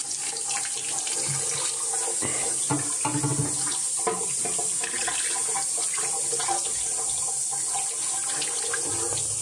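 Water running steadily from a garden hose and splashing over a dirt-caked rock and hands into a concrete basin as the rock is rinsed, with small irregular splashes as it is turned under the stream.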